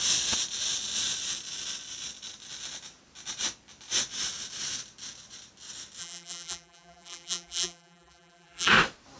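Cheap handheld wheel glass cutter scoring quarter-inch mirror glass along a straight edge: a fine scratchy hiss for about three seconds, then scattered light scrapes and clicks. A single sharp knock comes near the end.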